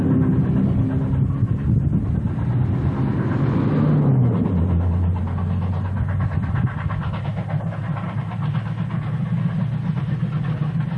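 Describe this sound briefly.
Two steam locomotives, 2-8-0 K153 and a 2-6-0 D3, working hard as they double-head a train up a grade: steady exhaust and running noise.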